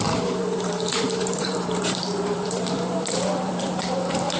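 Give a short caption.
Close-up eating sounds.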